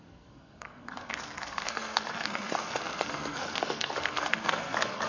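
Audience applauding: dense clapping breaks out about half a second in and builds.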